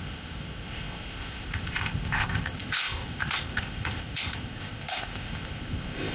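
Zastava M70AB2 automatic rifle being handled: a quick run of about half a dozen sharp metallic clicks and clacks between about two and a half and four and a half seconds in, the last with a short metallic ring.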